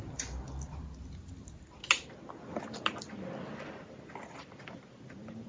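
Soft, close chewing of adobo and fried rice. There is one sharp click about one and a half seconds in, and a few fainter clicks a second later.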